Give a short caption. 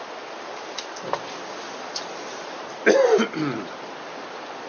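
A lighter clicked a few times to light the gas burner of a Trangia stove, over steady rain.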